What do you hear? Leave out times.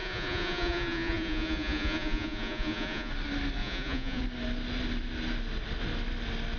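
Racing sidecar outfit's engine at full race speed, heard onboard, its pitch climbing and dropping again and again through gear changes, braking and corners. Heavy wind rush on the microphone runs under it.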